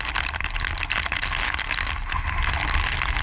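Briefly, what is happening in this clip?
Heavy rain and severe straight-line wind battering a car: a dense crackle of rain pelting the roof and windshield over a steady low wind rumble.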